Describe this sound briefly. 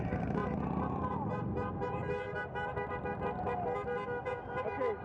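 Several car horns honking at once, their steady tones overlapping, over road traffic and people's voices.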